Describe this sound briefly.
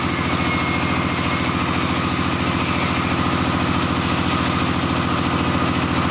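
Small engine running steadily at an even speed, a constant low drone with no change in pitch.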